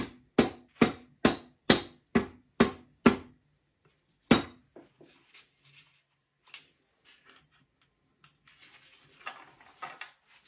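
Hammer taps on a ZF 5HP24A automatic transmission's oil pump, driving it down into the case: eight in a steady run about two a second, then one more about a second later. The pump is held up by its O-ring, the mechanic thinks. Faint handling clicks follow.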